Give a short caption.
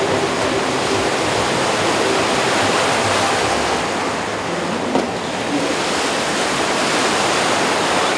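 Artificial surf waves in a wave pool, a steady rush of churning white water that swells and eases slowly.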